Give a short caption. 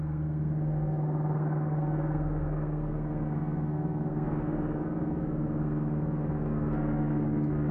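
Single-engine Cessna's piston engine and propeller droning steadily in flight.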